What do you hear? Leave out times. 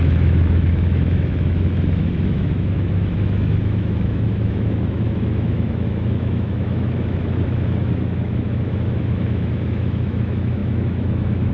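Avro Lancaster's Rolls-Royce Merlin V12 piston engines running on the ground at low power, a steady deep drone.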